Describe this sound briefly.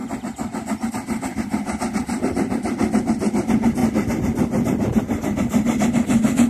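Narrow-gauge steam locomotive 99 7241-5, a 2-10-2 tank engine, working under steam and chuffing as it approaches.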